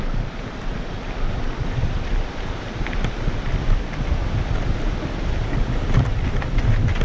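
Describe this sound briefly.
Wind buffeting the microphone of a camera moving fast along a dirt trail.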